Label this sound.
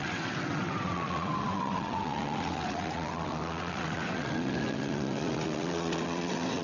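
siren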